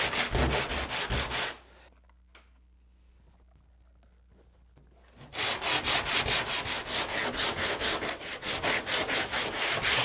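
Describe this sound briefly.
Hand sanding the cedar-strip interior of a wooden kayak hull with sandpaper on a foam sanding block, in quick back-and-forth strokes.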